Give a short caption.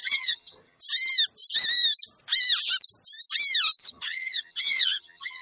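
Sunbird lure recording: a busy, noisy stream of rapid, high-pitched chirps and twittering trills from sunbirds, broken by a few short lulls.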